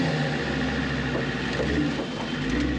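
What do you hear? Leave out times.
Off-road competition car's engine revving up and easing off over and over as it is driven through mud.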